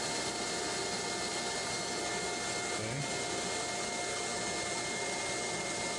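Water flowing under pressure through a PVC test line, water meter and spring-loaded air-holding valve: a steady rushing hiss with a few faint steady whistling tones. The sound is the valve's spring being compressed and moving back to hold the air in the line. A brief low sound comes about halfway through.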